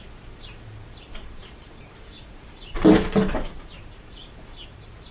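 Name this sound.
robin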